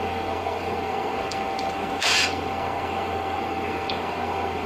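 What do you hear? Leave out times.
A few sharp plastic clicks from a hand working the model railroad's control board.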